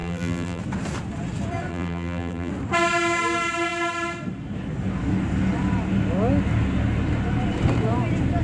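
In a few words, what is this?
bus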